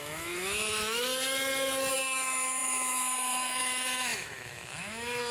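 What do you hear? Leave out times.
A radio-controlled model speedboat's small engine buzzing at high revs.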